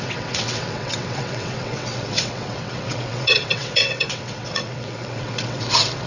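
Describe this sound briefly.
Metal fork clinking and scraping against a ceramic dinner plate while picking up salad, in scattered separate taps, with a few louder clinks. A steady low hum runs underneath.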